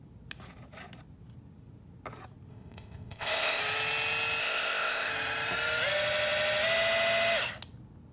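Battery-powered cordless hand mixer's small electric motor whirring steadily for about four seconds, stepping up in pitch twice before it cuts off, after a few plastic clicks as the unit is handled and switched on.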